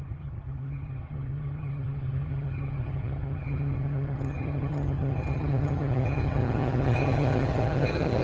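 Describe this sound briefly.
A Metra commuter train of bilevel gallery cars passing, with a steady low diesel hum and wheel rumble.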